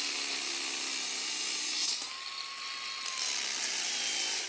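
Battery-powered grinder cutting into an electrical plug end: a steady high whine and hiss that stops abruptly near the end.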